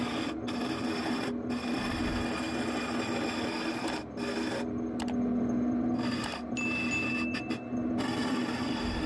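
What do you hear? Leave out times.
Wood lathe turning a wooden cylinder while a hand-held turning chisel cuts along it: a continuous scraping rasp over a steady hum, broken many times by brief gaps as the cut stops and starts.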